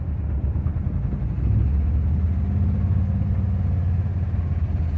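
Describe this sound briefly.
Volkswagen Kombi van's engine running steadily as the van drives along a narrow dirt road, with a few light knocks early on.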